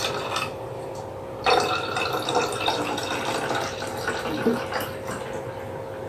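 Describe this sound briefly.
A watery homemade sanitizer mixture poured from a small steel bowl into a plastic bottle, trickling and dripping in two spells.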